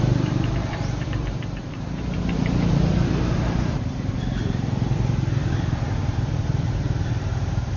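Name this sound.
road traffic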